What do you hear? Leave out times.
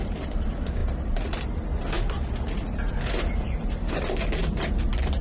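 Pigeons bathing in a shallow tub of water and moving about: irregular light taps, clicks and small splashes over a low steady hum.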